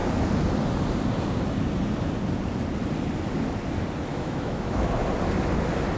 Bamburgh Lighthouse, The Wynding, Bamburgh, UK - incoming tide ...
incoming tide ... lavalier mics clipped to a bag ... in the lee of wall ... blowing a hooley ...